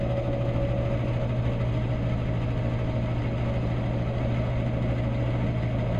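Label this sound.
bandsaw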